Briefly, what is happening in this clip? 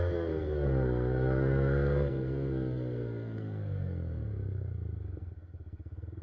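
Yamaha R15 single-cylinder motorcycle engine with an Akrapovic exhaust, heard from the rider's seat.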